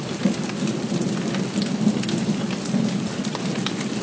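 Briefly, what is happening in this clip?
Steady light rain with scattered raindrop ticks. Distant thunder rumbles low underneath, swelling and easing.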